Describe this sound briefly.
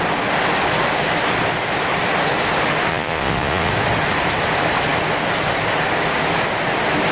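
Heavy thunderstorm rain pouring steadily onto the leaves of a pomegranate tree.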